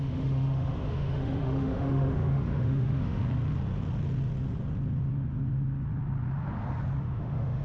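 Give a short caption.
Stand-on zero-turn lawn mower's engine running steadily under load while cutting grass: a constant drone that swells and fades a little as the mower moves.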